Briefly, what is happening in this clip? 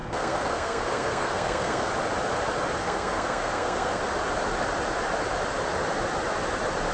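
Rushing, splashing water of an upward-flowing waterfall fountain, a steady wash of noise.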